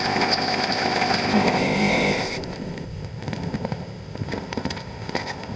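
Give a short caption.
Metal lathe running, spinning a fly-cutting head that mills the side face of a metal block on the carriage: a steady machine hum with several steady whining tones.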